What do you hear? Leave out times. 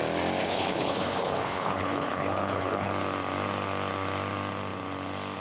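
50cc gasoline engine, taken from a lawnmower, driving the propeller of a large RC model airplane during its takeoff.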